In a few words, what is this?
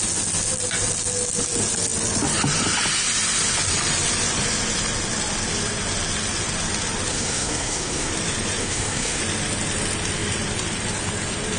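waffle maker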